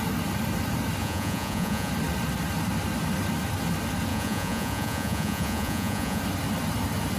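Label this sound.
mechanical hum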